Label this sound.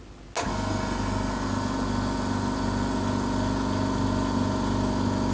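air compressor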